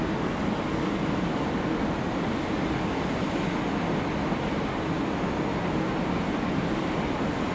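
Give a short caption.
Steady rumble of a tugboat's and ship's engines with churning propeller wash, as one even noise with a faint steady hum running through it.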